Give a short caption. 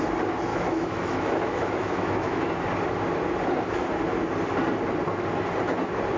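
Running sound heard aboard a Kintetsu 5200 series electric train with GTO-VVVF inverter control: a loud, steady rumble of wheels and traction motors at an even speed, with a faint steady whine and scattered wheel clicks over the rails.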